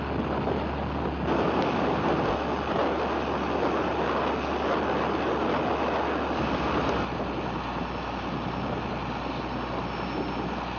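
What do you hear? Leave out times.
Boat engine running with a steady low drone under the rush of water and wind on the microphone, with a few short crackles.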